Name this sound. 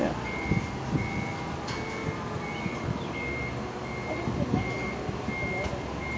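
forklift beeper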